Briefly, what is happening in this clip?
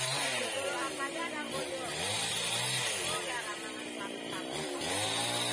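Chainsaw working through teak wood.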